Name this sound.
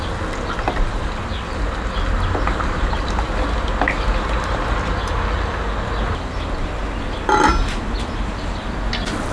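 sizzling curry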